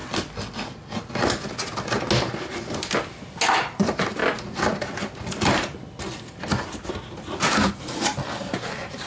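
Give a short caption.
Cardboard shipping box being opened by hand: the packing tape on the top seam is pulled and torn in a run of short, sharp rips and crackles, about six loud ones.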